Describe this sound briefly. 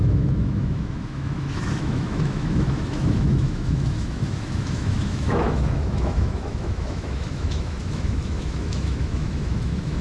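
Tropical thunderstorm: steady rain under rolling thunder.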